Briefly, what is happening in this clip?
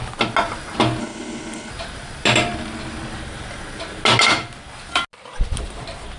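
Scattered clinks and knocks of a frying pan on a gas stove's metal grate.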